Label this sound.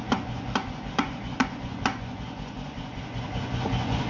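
tapping and engine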